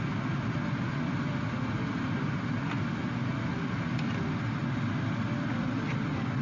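Steady low rumbling noise with a few faint light ticks.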